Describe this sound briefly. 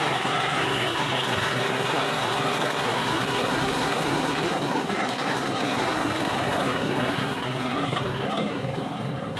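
John Deere 240 lawn tractor engine running steadily as the tractor drives along towing a loaded trailer.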